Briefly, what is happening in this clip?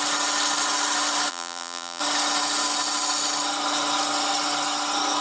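Bandsaw running with a steady motor hum while its blade cuts through pine boards in several passes.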